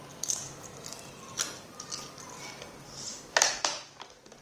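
Plastic water bottle of frozen water crackling and clicking as it is handled: scattered sharp crackles, the loudest pair about three and a half seconds in.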